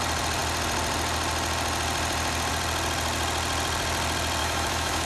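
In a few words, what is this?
tractor engine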